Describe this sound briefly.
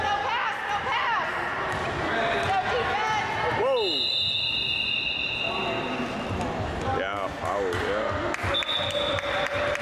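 Basketball bouncing on a hardwood gym floor amid overlapping voices of players and spectators, echoing in a large gym.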